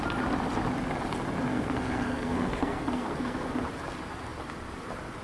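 Town street ambience with a steady low engine hum from a vehicle, which fades about three and a half seconds in.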